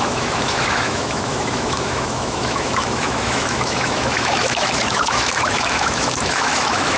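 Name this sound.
lapping water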